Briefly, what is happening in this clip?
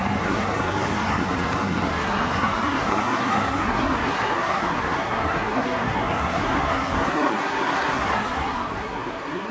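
A landing jet airliner passes low overhead.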